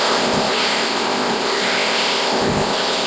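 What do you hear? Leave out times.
Pressure washer running steadily: an even motor tone under the hiss of the water spray.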